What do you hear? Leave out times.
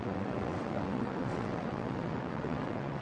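Steady, even rumble of vehicle noise with no distinct events.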